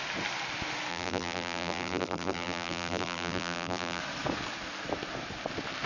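Wind buffeting the microphone in a steady rushing noise, broken by a dozen or so light, irregular clicks and knocks.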